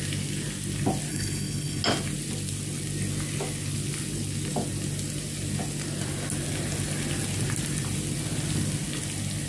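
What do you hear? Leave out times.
Onion rings, tomato halves and green beans frying on a hot ridged grill pan over a steady low hum.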